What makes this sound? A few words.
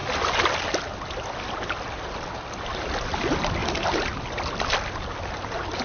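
rain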